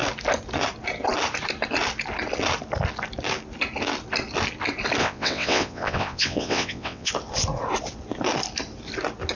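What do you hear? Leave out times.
Close-miked chewing and crunching of a mouthful of beef-tartare bibimbap, with many short wet mouth clicks. A metal spoon scrapes the stainless steel pan now and then.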